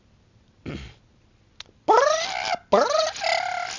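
A man's voice doing a creature-call impression: a short breathy sound about a second in, then two long, loud wailing cries that rise in pitch.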